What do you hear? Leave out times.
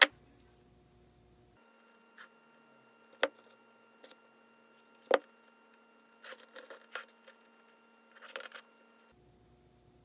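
Sharp clicks and small metallic clinks from needle-nose pliers and little metal jewelry findings, a crimp end and clasp, being pressed onto a braided leather cord.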